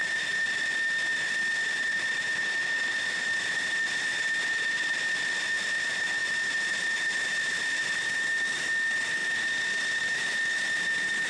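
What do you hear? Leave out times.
F-16 Fighting Falcon turbofan engines running at taxi power: a loud, steady, high-pitched whine over a rushing hiss.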